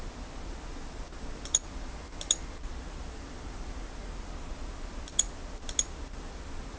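A computer mouse button clicking a few times, in sharp isolated clicks: a pair about two seconds in and another pair about five to six seconds in, over a faint low steady hum.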